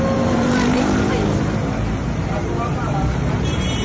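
Loud, steady street noise of vehicle engines running at a curbside, with people talking over it.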